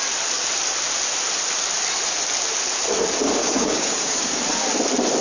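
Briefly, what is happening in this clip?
Heavy rain pouring steadily.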